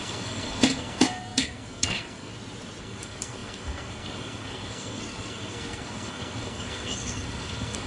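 Metal clanking against a large aluminium cooking pot: four quick knocks about half a second in, one with a short ring, as a steel plate of chopped cabbage is tipped and tapped out into the pot. A steady background noise runs under it.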